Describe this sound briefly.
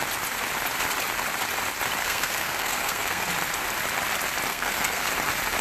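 Heavy rain falling steadily on a flooded road.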